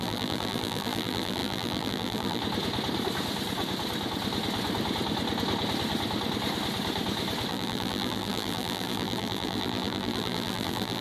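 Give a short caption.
Single-cylinder diesel engine running a Maqtron soya bean thresher at steady speed, with a fast, even knocking beat and the threshing drum whirring as dry bean plants are fed in. The sound is loud and constant throughout.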